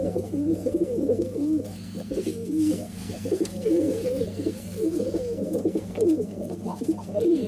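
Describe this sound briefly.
Domestic pigeons cooing over and over, several birds' calls overlapping almost without a break, over a steady low hum.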